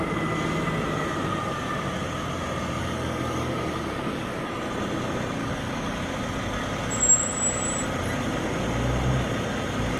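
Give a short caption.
Heavy Kenworth truck diesel engines running at low speed.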